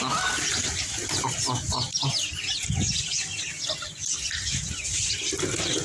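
Young chickens clucking and giving many short, high peeps amid a feeding flock of pigeons, with wings flapping now and then.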